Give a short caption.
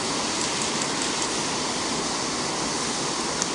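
Steady rush of whitewater from a river cascade and rapids pouring over rocks.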